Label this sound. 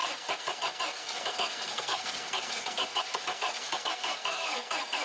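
car engine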